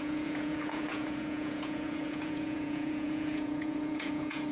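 Samsung ML-1210 laser printer running a test print: a steady motor hum with scattered short clicks from its mechanism. The test print shows the reassembled printer working properly.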